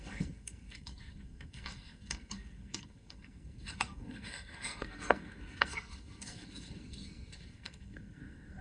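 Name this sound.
brads and card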